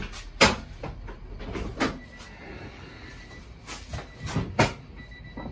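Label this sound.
engine cranking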